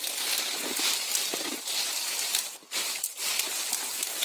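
Bramble stems and dry leaves rustling and crackling as someone pushes through thick undergrowth, with brief pauses about two and a half seconds in. A louder rustle and the start of a short, high, steady whistle note come at the very end.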